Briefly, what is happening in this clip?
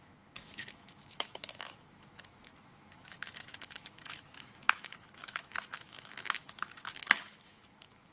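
Small screwdriver fastening screws into the plastic shell of a lamp foot switch: irregular clicks, scrapes and rustling as the switch is handled and the screws are turned.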